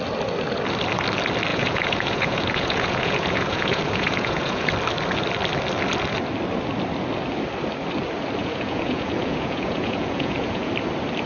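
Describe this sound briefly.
Steady rushing of a fast river.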